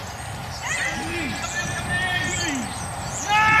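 Men's voices shouting on a rugby pitch as the scrum is set: a long drawn-out call, then louder shouting near the end.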